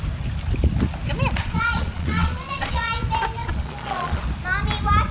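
Children's high-pitched calls and shouts, with water splashing as they swim in a pool. The calls come in a run in the middle and again near the end.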